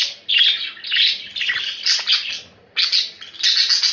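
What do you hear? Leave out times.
Budgerigars chirping and chattering: a dense run of short, high chirps and warbles with brief lulls.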